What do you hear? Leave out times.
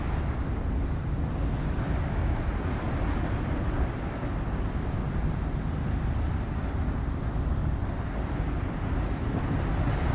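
Motorboat under way: a steady engine drone with a heavy low rumble, under the rush of water and wind buffeting the microphone. The rushing swells now and then.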